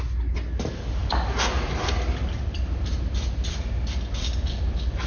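Short hissing spurts of aerosol lubricant sprayed onto the rubber hangers of a stainless exhaust, several quick bursts in a row in the second half, with lighter handling noise before them.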